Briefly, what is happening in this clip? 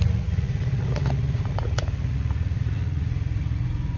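A motor engine running steadily with a low hum.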